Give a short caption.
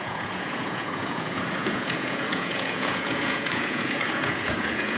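Model Class 57 diesel locomotive running on the layout's track.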